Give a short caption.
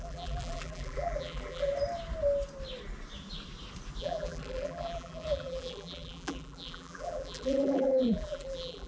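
A pigeon cooing in a long run of soft, falling coos, one after another.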